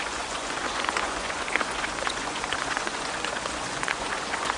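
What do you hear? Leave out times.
Steady patter of rain, many small irregular drops falling on wet surfaces.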